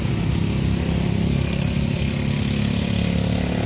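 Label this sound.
engine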